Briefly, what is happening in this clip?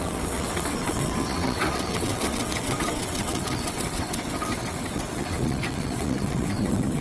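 A road steam engine working uphill under load, a steady run of exhaust beats and mechanical clatter with a low rumble.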